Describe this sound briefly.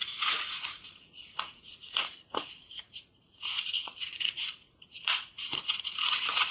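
A sheet of grainy origami paper rustling and crackling in the hands as it is folded and creased, with sharp little crackles, in irregular spells broken by short pauses.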